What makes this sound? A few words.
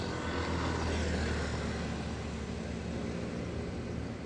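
road traffic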